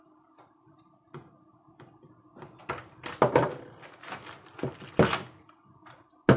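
Plastic clicks and knocks of an action camera in its clear housing and its plastic mounts being handled and set down on a tabletop, sparse at first, then several sharp ones in the second half. A faint steady hum lies under it.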